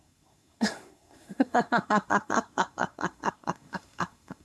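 A person laughing: a sharp breath about a second in, then a long run of quick "ha-ha" pulses, about five a second, that fade out near the end.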